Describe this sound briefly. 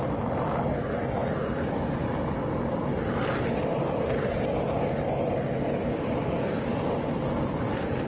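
A handheld heating tool held over wet epoxy resin, running with a steady, unbroken rushing noise; the heat pops surface bubbles and makes the white cell paste lace up into cells.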